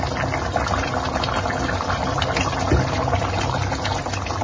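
Chicken karahi sizzling and bubbling in the pan over high heat, a steady hiss dotted with small spattering crackles as the masala fries down.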